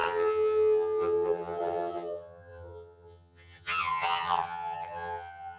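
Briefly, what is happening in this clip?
Small Chihuahua-type dog howling.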